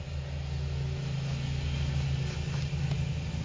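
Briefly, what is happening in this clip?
Low, steady rumble that grows gradually louder.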